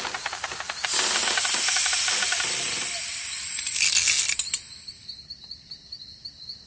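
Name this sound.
sliding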